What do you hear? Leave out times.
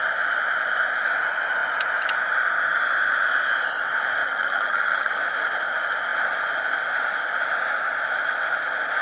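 Handheld gas torch: a few sharp clicks.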